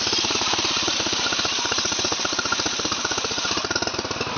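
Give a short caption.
Home-built mobile circular sawmill running steadily while its large circular blade rips lengthwise through a mahogany log.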